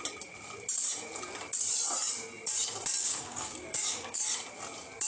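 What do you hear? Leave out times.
Metal spoon scraping and stirring cashews around a kadhai as they roast in butter.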